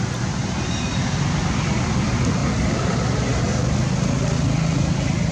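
Steady background rumble with an even hiss over it, no single event standing out.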